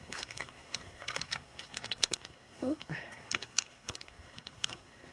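Small wooden ogham pieces clicking and clattering together as they are handled: a run of irregular light clicks, with a brief vocal sound about two and a half seconds in.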